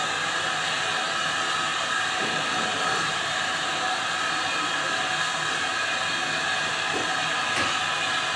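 Steady hiss of steam from a locomotive standing at the head of its train, with steady tones running through it. One light knock near the end.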